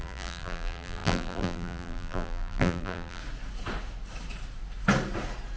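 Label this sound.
rubble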